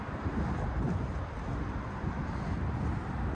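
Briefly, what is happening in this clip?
Road traffic noise, a steady low rumble, with wind buffeting the phone microphone.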